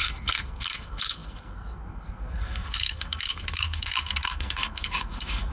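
Rapid plastic clicking from the grey screw-on rear housing and cable gland of a blue 16 A hook-up plug being twisted along an orange mains cable and tightened to seal it. The clicks come in two runs, with a short pause about one and a half seconds in.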